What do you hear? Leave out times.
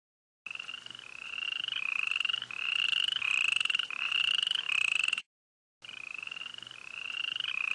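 A frog calling.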